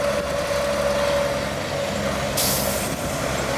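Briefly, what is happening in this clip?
Five-ton military cargo truck's diesel engine running as it drives.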